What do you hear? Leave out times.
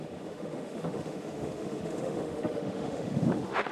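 Longboard wheels rolling over smooth asphalt, a steady low rumble.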